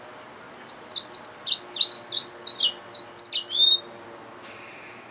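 Yellow-fronted canary mule, a hybrid finch, singing one phrase of about three seconds: a rapid run of repeated down-sliding high notes that ends in a short rising note.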